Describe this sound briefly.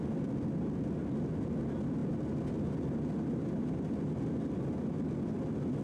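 Steady cabin noise inside a jet airliner in the climb after takeoff: engines and rushing air running at a constant, deep, even level.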